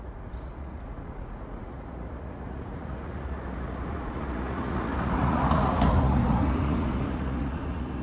Šiaulių g., Kaunas, Lithuania - Near unfinished construction site
Recording near an unfinished building. Water dripping and general ambience of the construction site is heard together with distant traffic and cars passing by. Recorded with ZOOM H5.